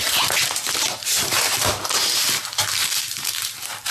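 Small clear plastic packet crinkling as it is handled, in short irregular rustles.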